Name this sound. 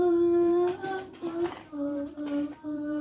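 singing voice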